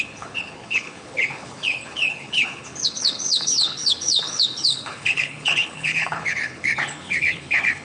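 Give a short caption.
Chalk-browed mockingbird singing: a string of varied phrases, each a quick run of the same note repeated several times.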